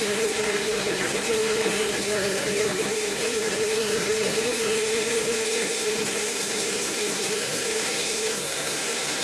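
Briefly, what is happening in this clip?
Large log band saw running as it cuts through a big mahogany log: a steady machine hum and whine under the hiss of the blade in the wood.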